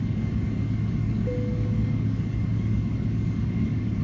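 Steady low cabin rumble of a Boeing 777-300ER on the ground, its GE90-115B engines at idle, under a constant low hum. A short single tone sounds about one and a half seconds in and fades quickly.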